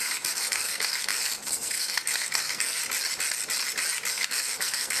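Ratchet pepper grinder being cranked, its ratchet clicking in a fast, even run as black pepper is ground.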